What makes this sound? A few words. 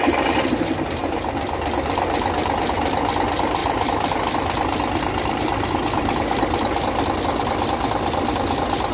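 diesel engine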